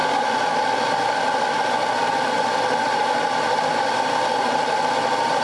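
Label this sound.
coffee grinder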